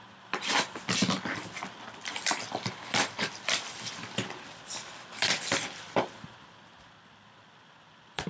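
Clear plastic shrink-wrap crinkling and crackling in irregular bursts for several seconds as it is pulled off a hockey card box. Two sharp clicks follow near the end as the box is handled on the table.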